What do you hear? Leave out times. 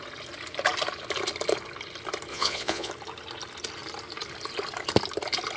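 Churned cream, butter and buttermilk, pouring from a plastic pitcher through a plastic colander into a bowl.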